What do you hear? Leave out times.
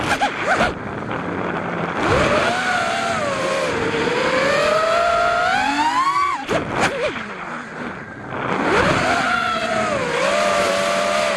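Brushless motors and propellers of a Realacc XS220 FPV racing quadcopter, recorded from its onboard camera: a whine that keeps rising and falling in pitch with the throttle.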